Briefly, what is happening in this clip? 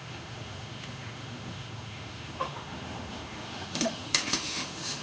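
Water boiling in a large aluminium pot of sticky-rice balls.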